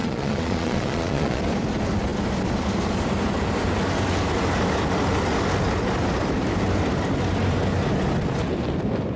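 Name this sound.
diesel locomotive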